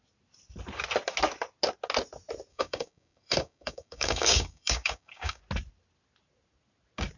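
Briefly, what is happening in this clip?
Handling noise from a toy Nerf blaster being picked up and moved about: irregular bursts of rustling, knocks and plastic clicks with short pauses between them, and a couple of sharper knocks.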